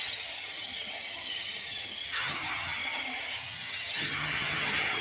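Handheld electric circular cutter cutting a wooden board. Its high motor whine slowly falls in pitch, then jumps back up sharply twice, about two and a half and four seconds in.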